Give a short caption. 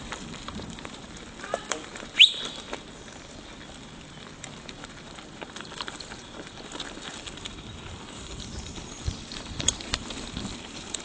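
Mountain bike rolling along a wet forest dirt trail.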